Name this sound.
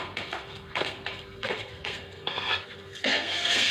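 spoon and wok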